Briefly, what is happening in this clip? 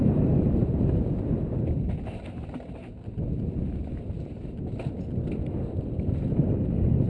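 Downhill mountain bike descending a dirt and gravel trail: wind buffeting the camera microphone over the low rumble and rattle of the tyres and bike, swelling and easing, with a few sharp knocks from bumps.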